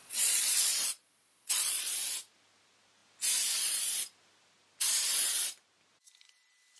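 Aerosol CA glue accelerator (kicker) sprayed in four short hissing bursts, each under a second, onto CA glue that has wicked into EPP foam around the wing spars, to cure it. Near the end a few faint clicks.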